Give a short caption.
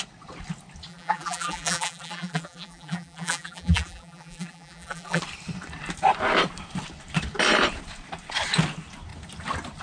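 A handline being hauled in by hand over the gunwale of a small wooden outrigger boat: scattered knocks against the hull and short splashes of water at irregular intervals.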